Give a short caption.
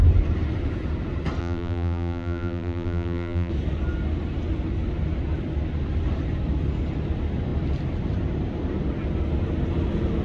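Diesel engines of heavy earthmoving machinery running steadily.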